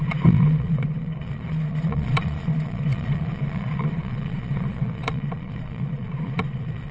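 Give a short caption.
Steady low rumble of airflow buffeting the microphone of a camera mounted on a hang glider in flight, with a few brief sharp knocks.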